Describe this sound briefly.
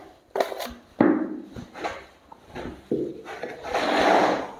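Steel smoothing trowel scraping and knocking against a plastic bucket as gypsum plaster is scooped onto it, in a run of short, irregular scrapes.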